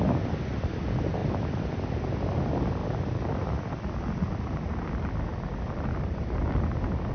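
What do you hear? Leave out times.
Wind buffeting the microphone in uneven gusts, over the steady wash of sea surf.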